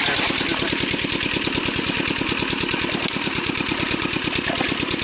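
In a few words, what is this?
engine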